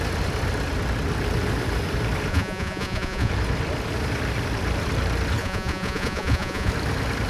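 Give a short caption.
Vintage tractor engine running steadily under load while pulling a plough through the field.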